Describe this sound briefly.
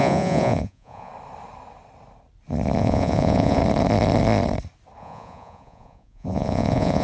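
Yellow Labrador snoring in deep sleep.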